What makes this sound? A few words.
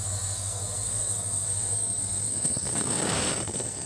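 freight train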